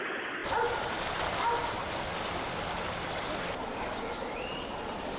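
Steady outdoor background noise, with a few brief faint calls, one of them rising about three and a half seconds in.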